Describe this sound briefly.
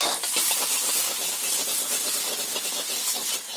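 Fried rice sizzling in a wok, with a metal ladle scraping and knocking against the wok several times.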